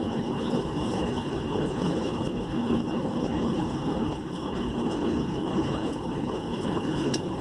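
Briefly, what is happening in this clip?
Jet airliner's engines running steadily, heard from inside the passenger cabin while the plane taxis: an even low hum with a faint high whine.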